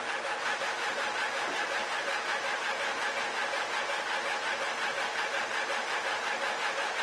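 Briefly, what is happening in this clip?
Laser engraver running a raster engraving job on a tumbler: a steady machine whir with a held hum and a fast, even pulsing as the head sweeps back and forth.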